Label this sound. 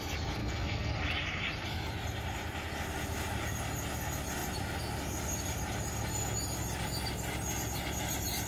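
road roller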